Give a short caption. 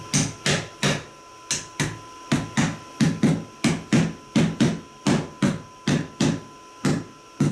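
Soft-faced mallet tapping wooden strips down into slots in a wooden fixture board: a few single knocks.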